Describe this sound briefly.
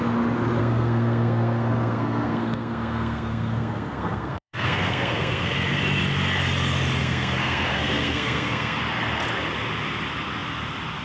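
Road traffic: motor vehicle engines running and cars passing close by on the road.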